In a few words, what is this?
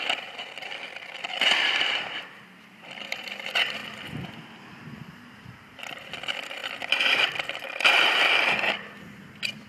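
frisbee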